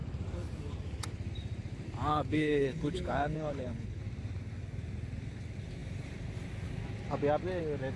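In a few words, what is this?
engine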